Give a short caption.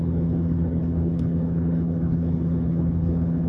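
Steady cabin drone of a Boeing 737-800 in flight, heard from a passenger seat: the CFM56-7B engines and the rush of air make a constant low hum with several steady tones in it.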